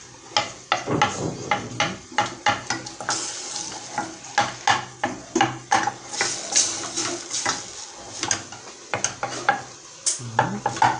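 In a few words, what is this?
spoon in pan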